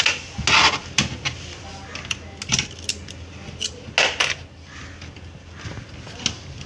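Irregular sharp clicks and light metallic taps from a small screwdriver and loose screws being worked out of a laptop's plastic bottom case, the loudest about half a second, one second and four seconds in.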